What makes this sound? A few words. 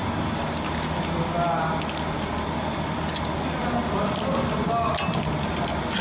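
ink dampers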